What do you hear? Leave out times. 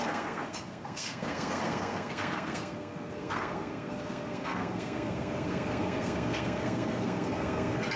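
Steady drone of heavy forging machinery, with scattered sharp metallic clinks and knocks as steel bars and tongs strike the punch set on a red-hot flange blank while it is centred.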